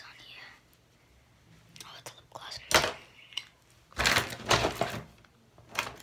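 A girl whispering in a few short, breathy bursts, too quiet for words to come through.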